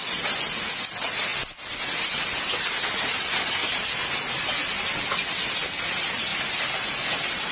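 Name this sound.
hail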